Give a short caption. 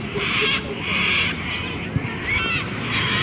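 Birds calling over and over in a harsh, rasping chatter, with a few whistled rising-and-falling notes.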